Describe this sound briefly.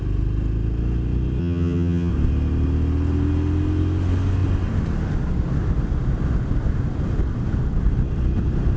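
Harley-Davidson SuperLow 883's air-cooled V-twin engine pulling as the motorcycle accelerates.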